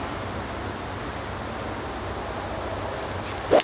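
Golf club striking a ball in a full swing: one sharp, loud crack near the end, over a faint steady background hiss.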